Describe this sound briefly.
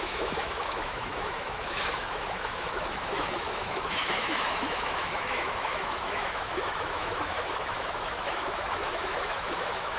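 Shallow stream running and rippling over a stony bed: a steady, even water noise, with a few short, sharper sounds scattered over it.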